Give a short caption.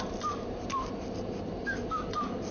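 A tune of short, quick whistled notes at several pitches, some with a slight upward slide, with occasional light clicks underneath.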